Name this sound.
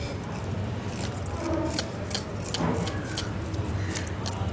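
fish scaling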